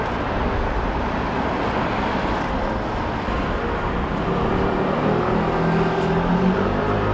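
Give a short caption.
Road traffic passing close by: vehicles go past one after another, swelling and fading.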